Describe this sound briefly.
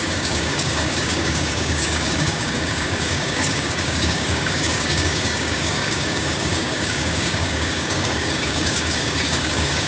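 Water running steadily into a bathtub, a constant rushing hiss with small splashes here and there.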